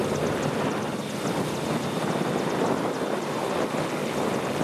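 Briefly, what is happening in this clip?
AgustaWestland AW101 Merlin helicopter, a three-turbine-engine machine, running with its engine and rotor noise steady throughout and a thin high whine held over it.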